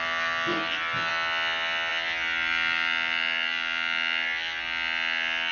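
Electric dog grooming clippers running with a steady buzzing hum while cutting through a puppy's matted fur.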